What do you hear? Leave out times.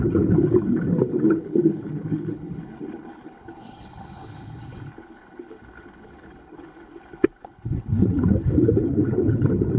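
Scuba diver breathing through a regulator underwater, heard through the camera housing.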